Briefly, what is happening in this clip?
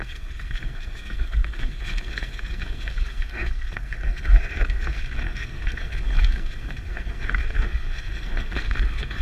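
Mountain bike ridden down a snowy trail, heard from a helmet camera.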